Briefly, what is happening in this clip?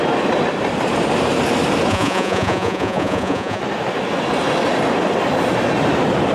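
Mixed freight train's tank cars and covered hoppers rolling past close by: a loud, steady rumble of steel wheels on rail with a rhythmic clickety-clack over the rail joints.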